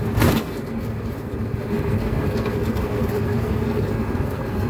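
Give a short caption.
Engine of a moving road vehicle heard from inside while riding, running as a steady drone whose pitch creeps slightly upward.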